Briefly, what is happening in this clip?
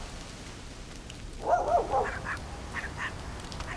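Domestic ducks quacking.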